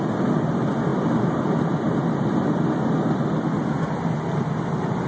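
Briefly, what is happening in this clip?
Steady road and engine noise heard from inside a moving vehicle's cabin at highway speed.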